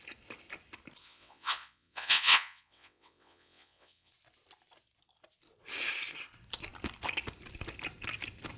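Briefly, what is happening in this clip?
Close-miked chewing of king crab meat, with wet mouth sounds, crunching and the small clicks of shell being handled.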